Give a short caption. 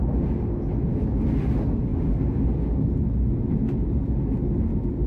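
V/Line VLocity diesel railcar running along the line, heard from the driver's cab: a steady engine drone and hum with rail noise.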